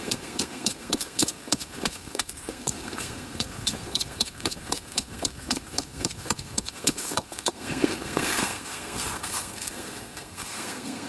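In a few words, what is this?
hatchet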